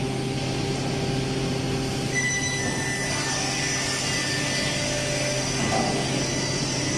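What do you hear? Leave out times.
Woodworking machinery of a solid wood composite door production line running: a steady machine hum, whine and hiss.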